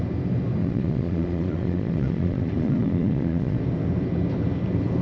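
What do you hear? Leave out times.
Aircraft engines droning low and steady overhead.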